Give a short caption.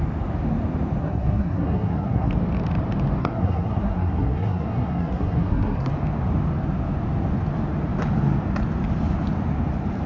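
Steady low rumble of distant city traffic, with a few faint clicks.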